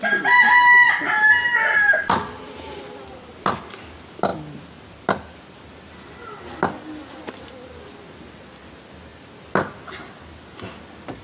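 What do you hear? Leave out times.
A knife chopping pork on a wooden chopping block: sharp single chops at uneven intervals, about eight in all.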